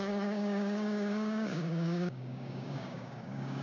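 Rally car engine held at high, steady revs on a gravel stage, from a Hyundai i20 Rally2. Just under two seconds in, the note steps down in pitch. About half a second later it turns quieter, lower and rougher.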